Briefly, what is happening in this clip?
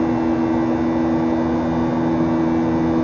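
Cabin noise of a Boeing 737-800 in the climb: a steady drone from its CFM56-7B turbofan engines with a rush of air, and two constant low hum tones running through it.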